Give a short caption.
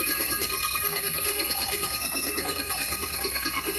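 Engine of a 1974 Condor II motorhome idling steadily, heard from inside the cab with the engine cover off and the carburetor open without an air cleaner, giving a rapid, even, rasping pulse. It is running pretty well after a fresh start.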